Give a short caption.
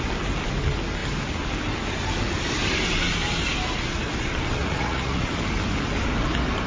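Rainy city street ambience.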